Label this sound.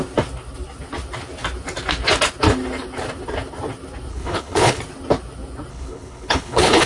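sewing machine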